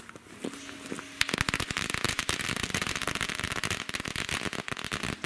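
A 300-shot firecracker chain going off: a fast, dense string of cracks that starts about one and a half seconds in, runs for about four seconds and fades out near the end.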